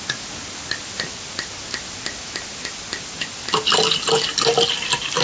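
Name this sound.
liquid pouring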